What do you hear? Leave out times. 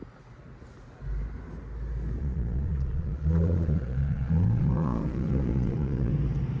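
2017 Ford Mustang GT's 5.0 Coyote V8 through an X-Force Varex cat-back exhaust with its valves open, revving up in several quick rising surges over a steady low rumble.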